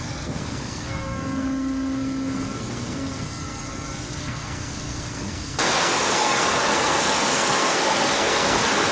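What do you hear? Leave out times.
Sawmill machinery running. The hydraulic pump and chain drive run with a few steady whining tones.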